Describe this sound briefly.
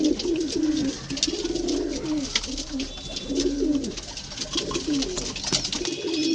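Domestic pigeons cooing, one low coo after another with only short gaps between them.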